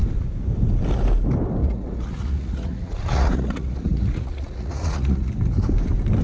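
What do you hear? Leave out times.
Wind buffeting the microphone during a fast downhill run on snow.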